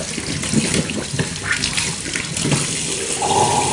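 Tap water running into a bathroom sink, splashing as a man washes at it. About three and a half seconds in, a steady held note from his throat joins it as he tips his head back.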